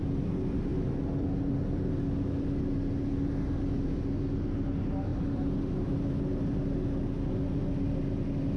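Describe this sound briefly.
Skydiving aircraft's engine and propeller drone heard inside the cabin, loud and steady.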